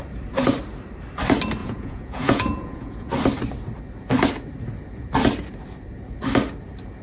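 A ceramic knife cutting through raw eggplant on a wooden cutting board, about eight cuts at roughly one a second. Each stroke gives a short squeak ('kyu-kyu') as the blade passes through the firm, spongy flesh, then meets the board.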